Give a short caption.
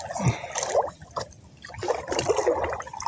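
Sea water lapping and sloshing against a small wooden boat's hull, with a few faint knocks.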